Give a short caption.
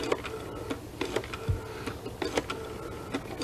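Telephone being dialled: a series of sharp, irregular clicks.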